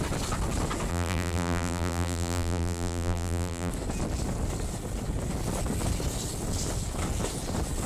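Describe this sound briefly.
Heritage train running along the line, heard from an open carriage window: the carriages rolling on the rails under a steady rush of wind and running noise.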